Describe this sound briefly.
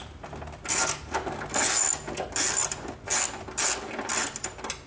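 Hand ratchet clicking in runs of quick strokes with short pauses, as screws are backed out of a drinking fountain's sheet-metal cabinet.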